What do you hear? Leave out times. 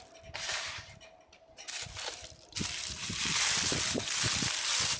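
Cardboard gift box and the tissue paper inside it being handled.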